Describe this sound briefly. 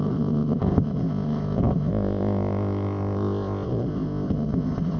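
Racing ride-on lawn mower engine running hard.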